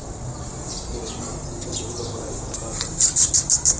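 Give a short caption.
Small birds chirping.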